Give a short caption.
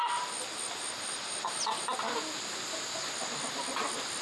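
Chickens clucking in short runs of calls over a steady background hiss.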